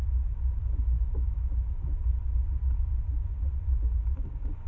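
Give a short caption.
A steady low rumble throughout.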